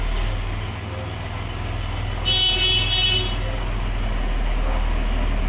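Steady low background rumble, with one short high-pitched horn toot lasting under a second about two and a half seconds in.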